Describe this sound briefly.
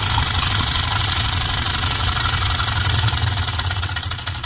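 LEGO Technic pneumatic engine running on compressed air: a steady hiss of air through the valves and cylinders with a low rapid mechanical chatter as the propeller spins.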